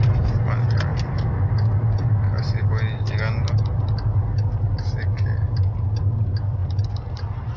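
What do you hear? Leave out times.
Steady drone of a car heard from inside the cabin while driving, engine and road noise with a strong low hum.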